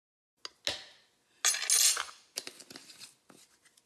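Metal measuring spoons clinking and clattering while spices are measured into a food processor jar: a sharp click, a louder knock with a short ring about a second in, a loud rattle around two seconds in, then a few lighter clicks.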